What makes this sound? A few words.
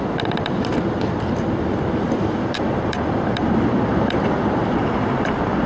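clicks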